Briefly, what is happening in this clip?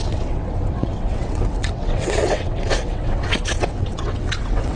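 Close-miked eating sounds: biting into and chewing a large grilled sausage, with many sharp wet clicks and crackles from the mouth and casing, over a steady low hum.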